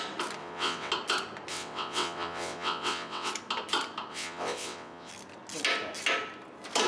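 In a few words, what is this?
ratchet wrench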